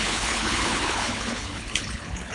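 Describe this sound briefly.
TW-980B centrifugal vegetable dehydrating machine running with a load of lettuce: a steady low motor hum under an even rushing hiss as water is spun out of the leaves.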